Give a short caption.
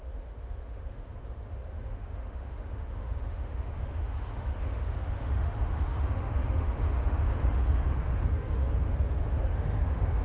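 A Boeing 737-800's two CFM56-7B jet engines at takeoff thrust as the airliner lifts off and climbs away.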